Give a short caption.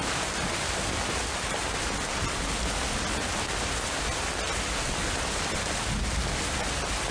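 Steady heavy rainfall, an even hiss of many drops.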